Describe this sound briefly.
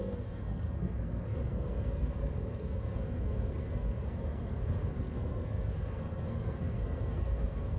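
Car driving on a narrow paved road, heard from inside the cabin: a steady low engine and tyre rumble with a faint steady hum.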